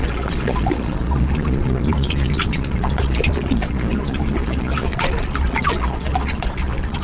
Avenue Gustave Doret, Lausanne, Suisse - Le lac Léman la nuit, devant le Théâtre de Vidy à Lausanne
Enregistrement binaural: à écouter au casque.
Binaural recording: listen with headphones.
Schweiz/Suisse/Svizzera/Svizra, 6 January